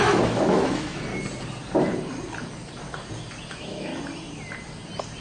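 Rustling in the first second, a single knock about two seconds in, then faint high bird chirps over quiet outdoor ambience.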